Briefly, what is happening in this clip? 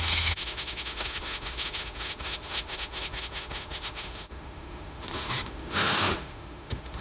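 Sandpaper rubbed back and forth by hand over the wooden rear handle (tote) of a Stanley No. 5 bench plane, sanding off glue over a repaired crack.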